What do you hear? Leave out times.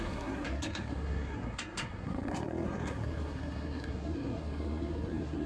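Bobcat S70 skid steer's three-cylinder Kubota diesel running steadily at idle.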